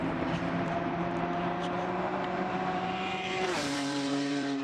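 Straight-piped Acura TL's 3.7-litre J37 V6, with no cats, resonators or mufflers, accelerating hard, its exhaust note climbing steadily in pitch. About three and a half seconds in the note drops sharply as the car goes by and pulls away.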